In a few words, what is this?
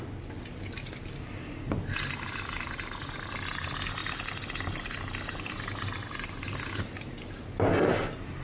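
aerosol spray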